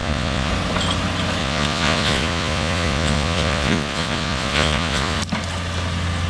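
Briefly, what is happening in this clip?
Komatsu PC40 mini excavator's diesel engine running steadily under work.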